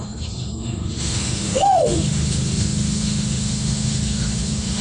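A bird call: one short call sliding down in pitch about two seconds in, over a steady hiss, with faint high chirps fading out at the start.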